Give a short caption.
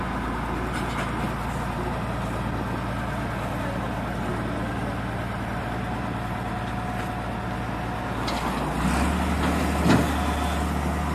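New Holland 8060 tracked combine harvester's diesel engine running steadily as the machine is driven down off a low-loader trailer.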